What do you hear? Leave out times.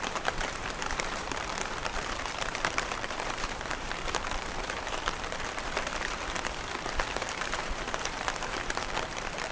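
Heavy rain falling steadily: a dense, even patter of many small drops.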